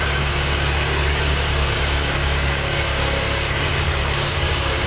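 Yamaha Aerox 155's single-cylinder four-stroke engine idling steadily, running very smoothly with no rough rattle, while it warms up with the radiator being filled and bled.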